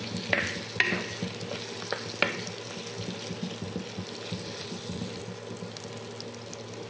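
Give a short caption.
Tomatoes, shallots and whole spices frying in oil in a pan.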